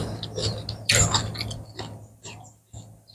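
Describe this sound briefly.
Close-up chewing and biting of crisp vegetables, irregular crunches with short pauses between mouthfuls.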